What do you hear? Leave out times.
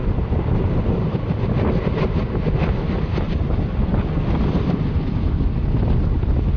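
Wind buffeting the microphone at speed from an open side of a moving express train, with the train's steady running noise underneath.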